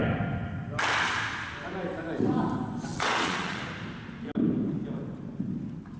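Wooden baseball bat hitting pitched balls: two sharp cracks about two seconds apart, echoing in a large indoor hall, each followed about a second later by a dull thud.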